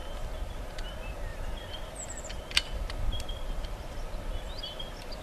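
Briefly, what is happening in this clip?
Wild birds chirping and trilling on and off over a faint low background rumble.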